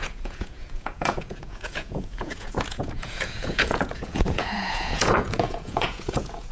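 A clear plastic moss pole being folded and handled, its stiff plastic mesh making irregular clicks and knocks, with a stretch of plastic rustling and crinkling about halfway through.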